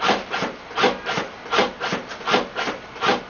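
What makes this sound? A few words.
chest compression device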